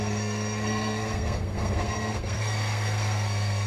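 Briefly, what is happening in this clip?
Small-engined Morgan race car's engine heard from onboard, running under moderate throttle.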